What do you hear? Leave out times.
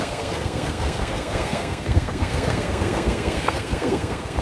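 Wind buffeting the microphone over small waves washing and lapping on a stony shore of choppy sea water.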